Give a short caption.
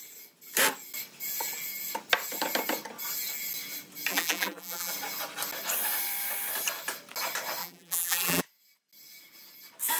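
A cordless drill running in short bursts as it drills into pine boards, among sharp knocks and clatter of wooden boards and clamps being handled.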